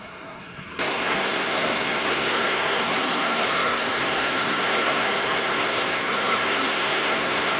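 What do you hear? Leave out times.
Bench grinder with a belt-sander attachment grinding metal tubing: a loud, steady grinding hiss over the motor's hum.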